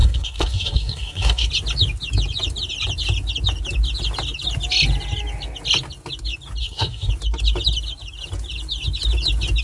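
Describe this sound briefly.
A cage full of chicks peeping without a break, many quick high chirps overlapping, with scattered light taps and knocks.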